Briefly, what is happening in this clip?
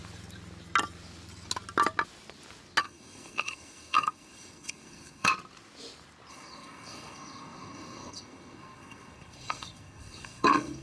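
Kitchen preparation noises.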